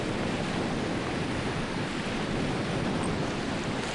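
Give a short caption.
Steady outdoor wind noise buffeting the microphone, mixed with the wash of surf.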